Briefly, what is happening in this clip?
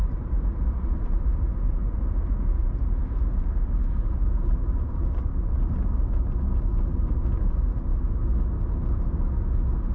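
A car driving on the road: a steady low rumble of tyres and engine, with a faint steady whine above it.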